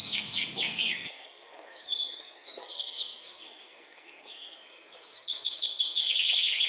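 Small songbirds singing: chirps and quick down-sweeping notes, then a fast, loud trill in the second half.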